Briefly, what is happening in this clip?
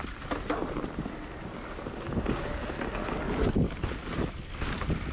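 Electric mountain bike riding along a dirt forest trail: wind buffets the camera microphone over steady tyre rumble on the dirt, with sharp knocks and rattles from the bike over bumps several times.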